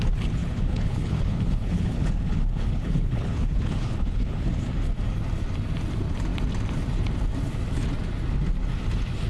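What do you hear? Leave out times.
Car driving on a rough gravel dirt road, heard from inside the cabin: a steady rumble of tyres on gravel with many small clicks and rattles.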